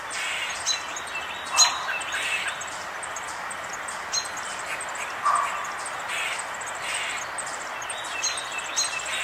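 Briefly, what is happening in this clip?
American robins at the nest chirping.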